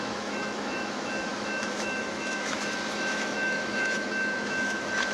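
Union Pacific freight train rolling away out of sight: a steady rush of steel wheels on rail with a faint thin whine and scattered sharp clicks.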